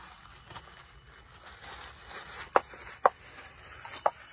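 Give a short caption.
Plastic bag crinkling over a hand as it mixes and squeezes chopped leafy greens in a steel bowl.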